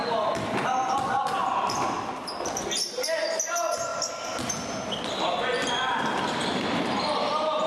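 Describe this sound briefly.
Basketball game in a large, echoing gym: indistinct voices of players and spectators throughout, with the ball bouncing on the hardwood floor and other short knocks of play.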